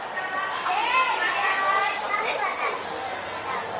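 Crowd chatter with children's high voices calling out and talking.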